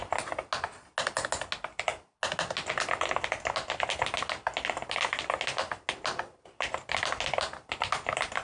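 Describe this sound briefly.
Continuous fast typing on a Lofree Edge low-profile, gasket-mounted mechanical keyboard with Kailh POM 2.0 switches and stock PBT keycaps: a dense stream of soft key clicks, broken by a few brief pauses.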